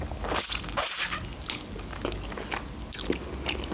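Biting into a fried Georgian khinkali, its crisp fried dough crunching twice, about half a second and a second in. Quieter chewing follows, with small mouth clicks.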